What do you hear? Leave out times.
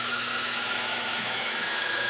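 Milling machine cutting a flat with a 3/8-inch powdered-metal roughing end mill, under a hissing air-mist coolant spray. The hiss starts suddenly at the outset.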